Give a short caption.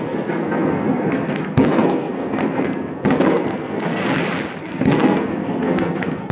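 Many fireworks going off at once.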